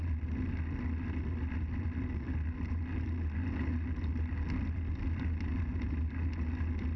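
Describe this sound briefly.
Wind buffeting the microphone of a camera on a moving bicycle: a loud, steady low rumble with an even hiss over it, unbroken throughout.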